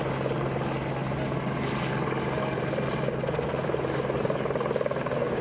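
Loud, steady engine drone with a constant low hum, mixed with wind and water noise.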